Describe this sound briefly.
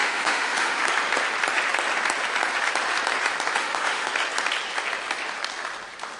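Audience applauding, many hands clapping steadily.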